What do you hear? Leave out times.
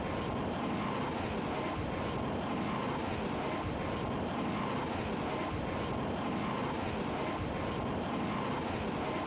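Airbus A220-300 airliner on approach, its Pratt & Whitney PW1500G geared turbofan engines giving a steady, even engine noise with a faint steady whine in it.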